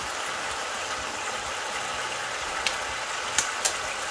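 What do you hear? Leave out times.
Cabbage, peppers, carrots, onions and turkey wings sizzling steadily in a nonstick frying pan.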